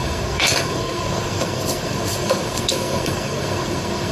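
Light handling clicks over quiet room noise: one sharp click about half a second in, then a few fainter ticks.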